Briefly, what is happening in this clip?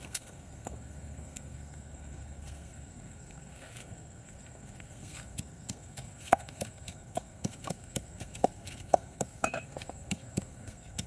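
Irregular chopping knocks of a cleaver slicing cucumber and a wooden pestle pounding in a mortar.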